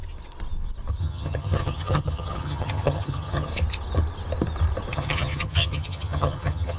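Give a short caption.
Eurasian siskins pecking and hopping on a wooden bird table: irregular small taps and clicks, over a heavy low wind rumble on the microphone.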